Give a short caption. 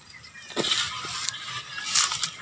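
A goat bleating now and then, over irregular knocks of an iron digging bar being driven into the soil to dig up cassava roots.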